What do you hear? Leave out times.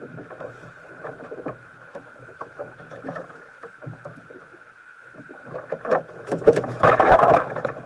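A large corvina splashing and thrashing against the side of a kayak as it is hauled aboard.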